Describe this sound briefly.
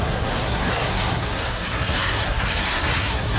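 Wind buffeting the microphone of an action camera carried by a skier going downhill, a loud, fluttering low rumble, over the steady hiss of skis sliding on packed snow.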